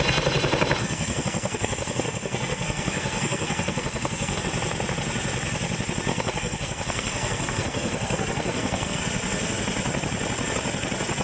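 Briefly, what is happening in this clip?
Boeing CH-47 Chinook tandem-rotor helicopter hovering close by: steady rotor and turboshaft engine noise.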